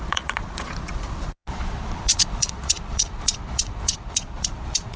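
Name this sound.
fidget toy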